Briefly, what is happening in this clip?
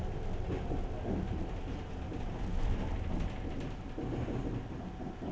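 Electric rack-railway car heard from inside the passenger compartment while running, a steady low rumble with rattles and clicks.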